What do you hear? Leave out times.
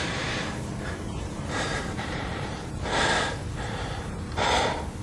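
A man's heavy breaths.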